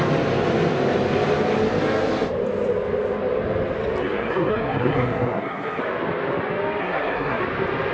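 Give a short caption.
Superbike racing motorcycle engines at high revs, their pitch sweeping down and back up as the bikes brake, change gear and accelerate past.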